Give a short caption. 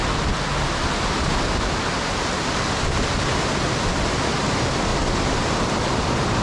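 Ocean surf breaking and washing up a sandy beach, a steady hiss.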